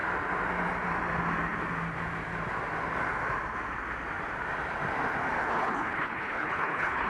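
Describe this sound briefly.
Road traffic and wind noise on a moving camera's microphone.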